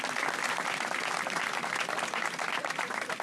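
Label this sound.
applause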